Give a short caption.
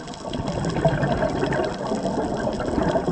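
Scuba diver's regulator underwater.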